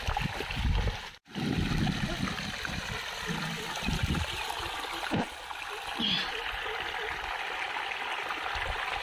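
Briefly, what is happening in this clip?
Irrigation water trickling and gurgling steadily over a small earthen outlet into a flooded rice paddy.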